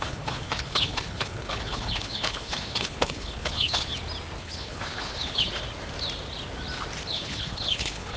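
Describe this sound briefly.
Short chirping bird calls throughout.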